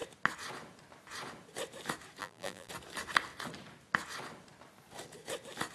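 Knife cutting on a cutting board: faint, irregular scraping and light taps, with a few sharper knocks of the blade on the board.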